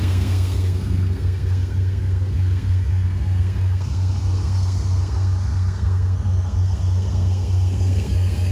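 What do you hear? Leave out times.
Engines of a 1,000 hp Fountain 35 powerboat running underway at a steady pace, a loud low drone with rushing water and wind over it.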